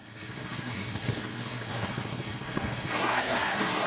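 Steady hiss of background noise with two short knocks, and faint voices joining about three seconds in.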